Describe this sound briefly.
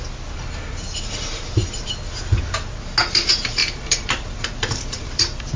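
Small metal clinks, taps and scrapes of hand tools on the Stihl SR 420's two-stroke engine during teardown, as the cylinder is worked loose from the crankcase. The clicks come irregularly.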